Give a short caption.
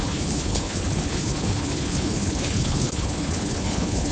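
Blood sausage, beef tripe and glass noodles in sauce sizzling steadily on a flat iron griddle while being stir-fried. Metal spatulas scrape and click against the griddle now and then.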